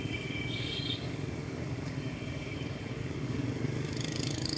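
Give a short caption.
Motor scooters and cars running through a city intersection, a steady traffic hum.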